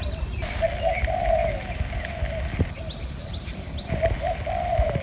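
A dove cooing: a low phrase of several notes, starting about half a second in and again about three and a half seconds in, with faint chirps of small birds.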